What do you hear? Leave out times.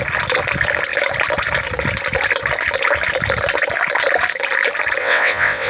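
Steady sound of running water, with a few brief low rumbles.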